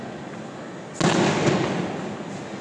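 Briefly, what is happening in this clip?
Aerial firework shells bursting.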